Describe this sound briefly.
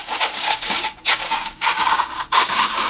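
Parchment paper crinkling and scraping in irregular rustles as it is creased and folded to line a loaf pan.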